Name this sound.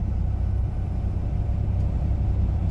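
truck engine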